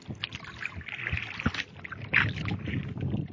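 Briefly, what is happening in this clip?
Water lapping against a small outrigger canoe.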